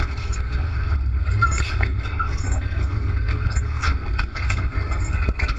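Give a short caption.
Off-road 4x4 being driven over rough dirt, heard from a bumper-mounted camera: a few light clicks.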